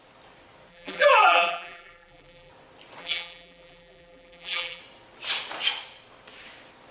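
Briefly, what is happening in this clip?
A taekwondo practitioner performing a pattern at full speed, letting out a short, sharp hissing breath with each technique, about a dozen at uneven spacing.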